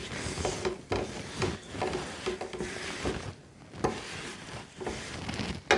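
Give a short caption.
Wooden spatula stirring sesame seeds and crushed peanuts into thick jaggery syrup in a non-stick frying pan: irregular scraping and rasping against the pan, with a few sharp knocks of the spatula.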